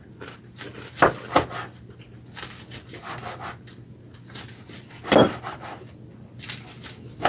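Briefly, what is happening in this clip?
Kitchen knife slicing through a roll of gimbap on a wooden cutting board: a series of short scraping strokes as the blade saws through the seaweed-wrapped rice, with a few sharper knocks of the blade on the board.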